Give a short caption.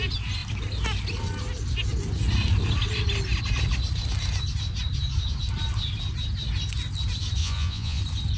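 Mixed aviary birds calling.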